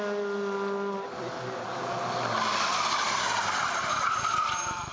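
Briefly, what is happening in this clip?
A Mitsubishi Lancer Evolution rally car's turbocharged four-cylinder engine revs up and falls back through its gear changes as it passes.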